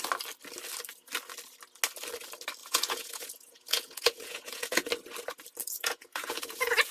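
Box cutter slitting packing tape and cardboard on a shipping box, heard as irregular scrapes and clicks, with cardboard rustling and bubble wrap crinkling as the flaps are pulled back.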